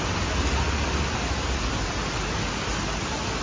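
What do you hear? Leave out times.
Heavy rain pouring onto city pavement, a steady hiss of water.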